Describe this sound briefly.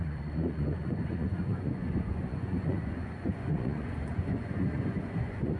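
Engine and road noise of a moving vehicle heard through an open side window.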